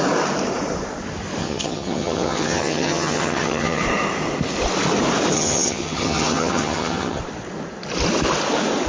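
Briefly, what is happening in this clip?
Small waves lapping and breaking on a sandy, gravelly lake shore.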